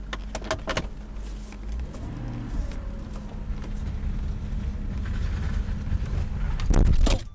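Car engine running at low revs, heard from inside the cabin as a steady low rumble, with a couple of sharp clicks about half a second in. A short, much louder burst comes near the end.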